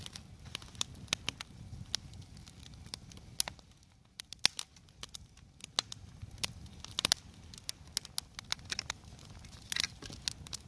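Wood campfire crackling, with many irregular sharp pops and snaps.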